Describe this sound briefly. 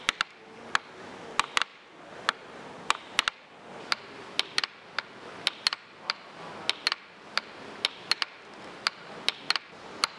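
Wooden hammer mechanism clacking.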